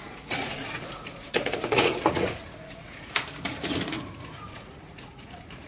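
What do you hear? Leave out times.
Plastic model-kit sprues being handled and set down on a wooden table.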